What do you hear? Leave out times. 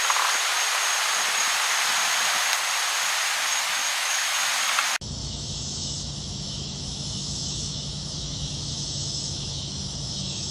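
A steady hiss with a faint high whine.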